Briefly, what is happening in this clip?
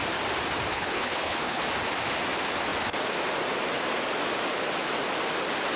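Whitewater river rapids rushing steadily, a constant even wash of churning water.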